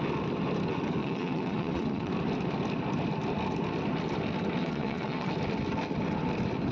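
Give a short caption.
Bullock carts rolling along a paved road: a steady rattling rumble from the spoked wooden wheels on the tarmac, with the carts' rattles running through it.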